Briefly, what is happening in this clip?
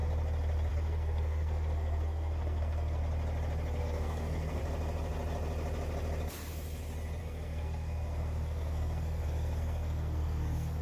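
Peterbilt semi truck's Detroit diesel engine idling steadily.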